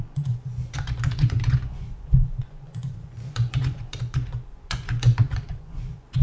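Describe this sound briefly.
Typing on a computer keyboard: irregular runs of keystroke clicks with short pauses between them, over a low, uneven rumble.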